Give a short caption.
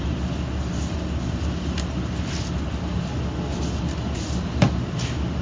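A steady low hum.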